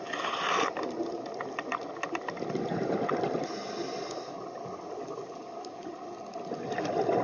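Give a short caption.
Underwater sound of a scuba diver breathing through a regulator: a brief hiss on each breath in.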